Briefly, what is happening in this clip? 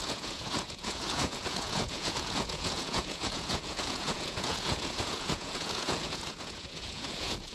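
Steady rain falling, a dense patter of many drops.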